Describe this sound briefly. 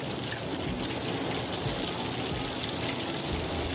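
Egg batter deep-frying in hot oil in a wok, sizzling steadily.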